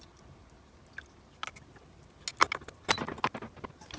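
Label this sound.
chopsticks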